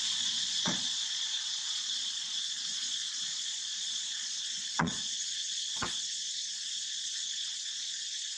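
Steady high-pitched chorus of insects, like crickets or cicadas. The sound cuts out briefly at the very start. Three short clicks come near the middle, the loudest about halfway through.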